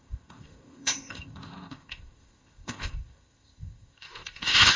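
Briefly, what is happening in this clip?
Irregular metallic clinks and clanks of tyre-change tools at a car wheel and floor jack.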